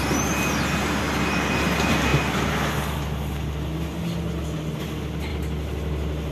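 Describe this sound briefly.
NefAZ city bus heard from inside the cabin as it pulls away and drives along the street.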